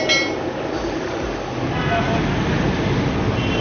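Hot oil sizzling in a large karahi as potato samosas deep-fry, over a street-traffic rumble that grows louder about halfway through. A short chime sounds near the start.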